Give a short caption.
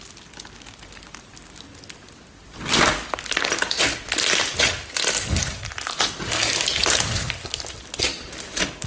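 Hands kneading, pressing and folding clear slime packed with beads and glitter, making irregular sticky crackles and clicks. The crackling comes in busy stretches, with two quieter pauses in the handling.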